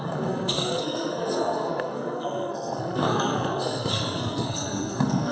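Basketball game in an echoing sports hall: the ball bouncing, trainers squeaking in short high squeals on the court floor, and a couple of sharp knocks.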